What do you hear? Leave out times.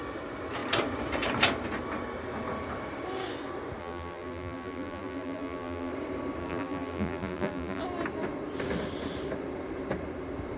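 John Deere 380G tracked excavator working: diesel engine running under load with a steady, slightly wavering high hydraulic whine, and scattered sharp clanks as the bucket digs into a dirt pile and swings.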